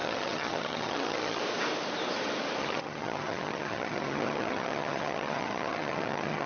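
Steady hiss of churning water and wind, changing slightly in tone about two and a half seconds in.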